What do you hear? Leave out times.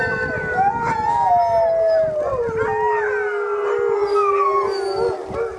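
A chorus of Siberian huskies howling together, many voices overlapping and gliding up and down, with one long low howl held beneath the rest.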